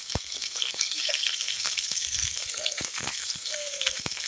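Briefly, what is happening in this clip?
Sliced onions sizzling in hot oil in a kadai, a steady hiss with many sharp crackling pops.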